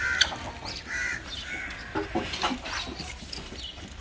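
A few short bird calls, with some light knocks in between.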